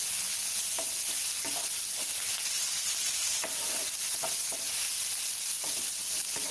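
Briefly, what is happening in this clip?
Sliced onions, green chillies and garlic sizzling in oil in a nonstick pan while being sautéed, with a spatula scraping and tapping against the pan again and again as they are stirred.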